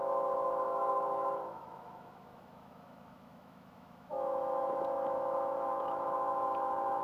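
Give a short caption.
Horn of a GE Evolution Series diesel locomotive leading a freight train, sounding the grade-crossing signal: long, long, short, long.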